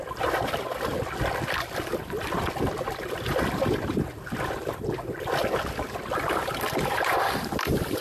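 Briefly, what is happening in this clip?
Choppy sea water sloshing and splashing against the hull of a small outrigger boat, with wind buffeting the microphone.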